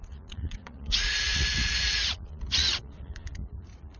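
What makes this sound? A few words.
power drill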